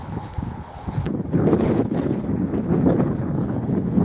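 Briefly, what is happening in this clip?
Strong gusty wind buffeting the microphone.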